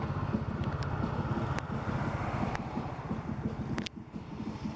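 Engine of a moving road vehicle heard from on board, a fast low throb, with wind noise over it and a few sharp clicks.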